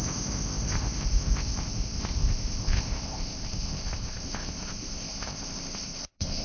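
Cicadas buzzing in a steady, high-pitched chorus, cut off briefly near the end.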